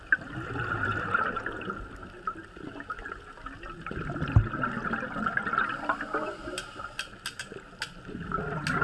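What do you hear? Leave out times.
Underwater sound heard through a GoPro's waterproof housing: divers' exhaled scuba bubbles gurgle and rush in repeated bursts over a steady muffled hiss.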